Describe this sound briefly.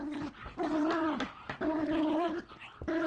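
Small curly-haired dog barking loudly over and over, demanding to be played with.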